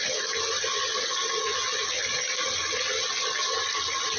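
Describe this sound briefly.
Steady sizzling hiss of mutton frying dry in its own juices in an open aluminium pressure cooker over a gas flame, with a couple of faint ticks.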